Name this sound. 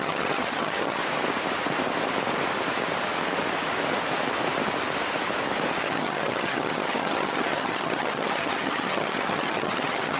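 rain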